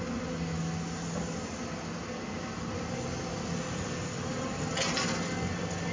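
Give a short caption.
Caterpillar 320D hydraulic excavator's diesel engine running under digging load, its hum swelling and easing through a dig, swing and dump cycle. Several sharp knocks and clatters of rock and rubble against the steel bucket and the dump truck's bed.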